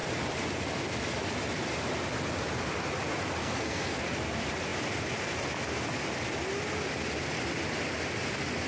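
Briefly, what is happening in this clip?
Muddy floodwater from an overflowing river rushing down a street: a loud, steady rush of water.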